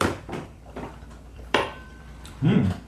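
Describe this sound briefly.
Utensils clinking on ceramic plates and bowls: two sharp clinks.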